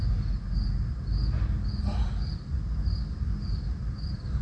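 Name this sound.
cricket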